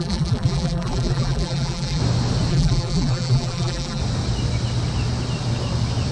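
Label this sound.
cicada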